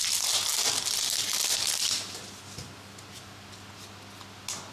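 Foil wrapper of a Prizm soccer trading-card pack crinkling as it is torn open, for about the first two seconds, then stopping. After that it is quiet but for a sharp light tick near the end as the cards are handled.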